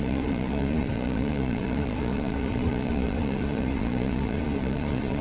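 Steady low hum with an even hiss: constant background room noise, without distinct knocks or clicks.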